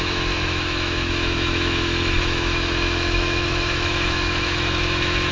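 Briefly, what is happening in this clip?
X19 super pocket bike engine running under way, heard from on the bike.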